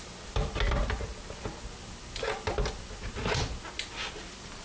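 Hard plastic knocks and clicks as an opened Kobalt 80V lithium-ion battery pack is set onto its charger cradle and pushed into place. There are several separate clunks, in three small bunches.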